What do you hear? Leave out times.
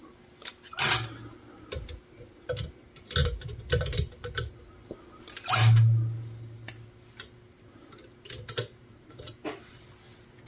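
Pliers clicking and scraping on steel spring clips as the clips are pulled off a soldered bit cheek.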